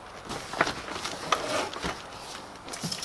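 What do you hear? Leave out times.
A plastic laundry basket and wrapped presents being pushed and set down in a pickup truck bed: scattered knocks and scrapes with rustling wrapping paper.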